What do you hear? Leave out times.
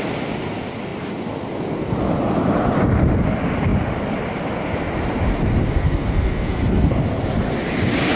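Ocean surf washing onto the beach, with wind rumbling on the microphone.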